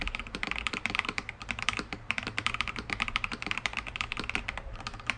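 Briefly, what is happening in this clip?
Continuous fast typing on an IKKI68 Aurora R2 mechanical keyboard with lubed Green Jacket tactile switches, an aluminum plate and ABS double-shot keycaps.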